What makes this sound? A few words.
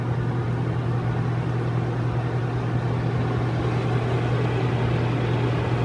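hum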